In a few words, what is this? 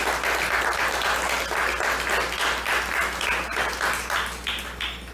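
applause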